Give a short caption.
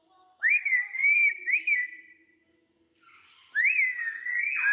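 African grey parrot whistling.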